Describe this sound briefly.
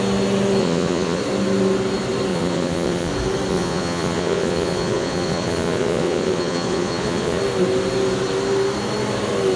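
Bissell CleanView OnePass 9595A upright vacuum with a 12-amp motor, running steadily with a high whine as it is pushed over carpet.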